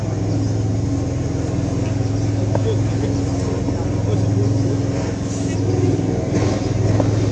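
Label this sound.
cricket bat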